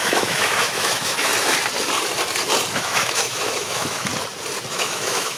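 Dry leaf litter crackling and rustling: a busy run of small crackles over a steady rustle.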